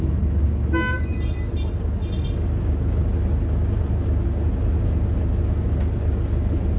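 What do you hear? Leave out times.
Inside a moving PAZ 320414 city bus: the engine and road noise drone steadily, the engine's pitch drifting up and down as it drives.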